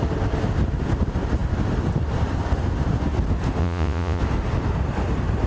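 Strong wind buffeting the microphone: a loud, steady rushing noise, heaviest at the low end.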